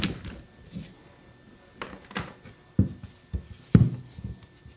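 Rubber band pulled off a white two-part slip-casting mold, then the mold knocked upright on a wooden workbench and its halves worked apart: a series of short knocks and clacks, the loudest about four seconds in.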